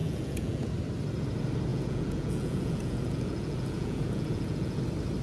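A steady low rumble with no clear events in it, and a faint, fast high-pitched pulsing above it.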